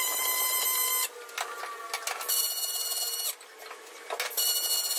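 Arc welding on an aluminium boat hull: the welding arc buzzes with a high, steady tone in three runs, stopping about a second in, running again for about a second in the middle, and starting once more near the end.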